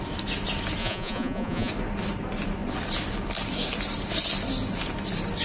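Small birds chirping: a run of short, high chirps that grows busier and louder about halfway through.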